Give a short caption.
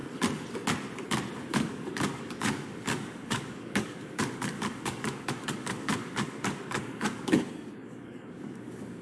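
Several basketballs dribbled on asphalt, the bounces laid out in a quick rhythm as a percussion routine.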